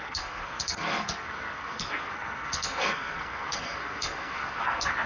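Computer mouse clicking irregularly: about a dozen short, sharp clicks, some in quick pairs, over a steady low hiss.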